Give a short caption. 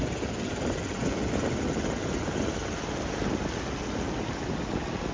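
Ocean surf breaking and washing up the beach, with wind rumbling on the microphone; a steady deep rush with no distinct events.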